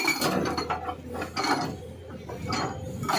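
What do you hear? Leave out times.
SHS 81 hydraulic breaker on an excavator hammering rock with rapid repeated chisel blows.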